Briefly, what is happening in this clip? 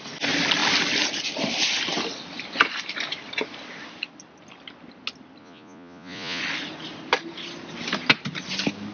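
A hooked fish splashing and thrashing at the water's surface in irregular bursts as it is played on a pole close to the bank.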